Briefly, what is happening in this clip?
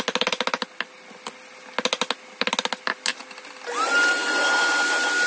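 Hand chisel work in a hardwood slab: scattered sharp taps and paring strokes.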